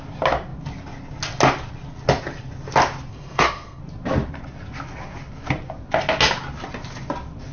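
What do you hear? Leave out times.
Cardboard trading-card box and cards being handled: about a dozen short, sharp taps and clicks at uneven intervals.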